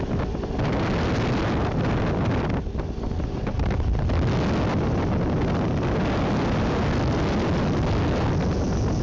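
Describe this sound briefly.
Speedboat running under way at speed, loud and steady, with heavy wind rushing over the microphone in the open cockpit.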